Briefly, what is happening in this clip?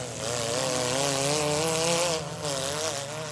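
Several demolition derby compact cars' engines revving hard and unevenly as they push and ram each other, with a few sharp crashes of cars colliding.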